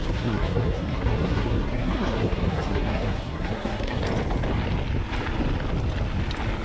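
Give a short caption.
Wind buffeting an action camera's microphone and mountain-bike tyres rolling over a dry dirt trail at speed, a steady rushing noise with scattered clicks and knocks from the bike over rough ground.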